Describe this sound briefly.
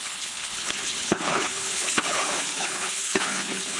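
Chopped onions and curry leaves sizzling in hot oil in a large metal pot.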